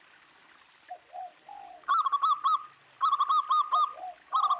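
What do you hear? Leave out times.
Zebra dove (local perkutut) singing: repeated phrases of short staccato coos, with lower notes between them.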